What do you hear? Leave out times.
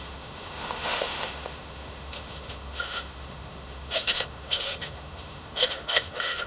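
Metal scraping and clicking as a Kovea Alpine Pot Wide cook pot with a finned heat-exchanger base is set onto a gas canister stove and shifted on its pot supports.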